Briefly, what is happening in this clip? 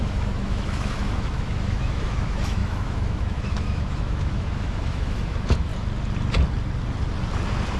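A boat's motor running steadily under wind and water noise, with a few sharp knocks.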